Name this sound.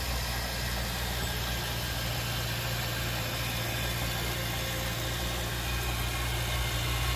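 bulldozer engine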